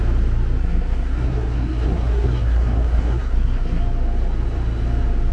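Seoul Subway Line 8 train heard from inside the car while running: a steady low rumble from the wheels and running gear.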